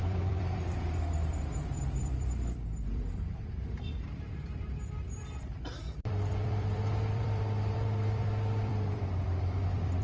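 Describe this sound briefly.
Mitsubishi Colt L300 minibus engine, heard from inside the cab, running hard at speed; its pitch drops and climbs several times as the driver lets off and shifts.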